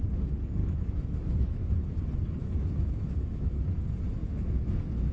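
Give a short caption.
Airbus A380 cabin noise while taxiing: a steady low rumble with no change through the stretch.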